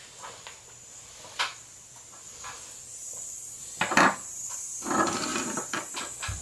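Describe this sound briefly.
Soldering work at a wooden bench.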